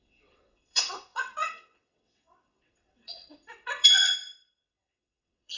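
African grey parrot calling in three short bursts of squawks and chatter, about half a second in, around the middle, and near the end.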